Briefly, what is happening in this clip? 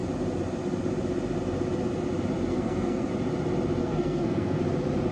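Three EMD GP15 two-stroke diesel-electric locomotives working at full throttle up a grade, a steady engine drone that grows steadily louder as the train approaches.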